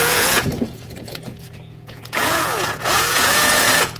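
Small 12-volt cordless drill spinning a cylinder wire brush against a battery cable terminal, scrubbing it clean. It runs in short bursts: it stops about half a second in, starts again past halfway, pauses briefly and runs again near the end, its motor pitch wavering as the brush bites.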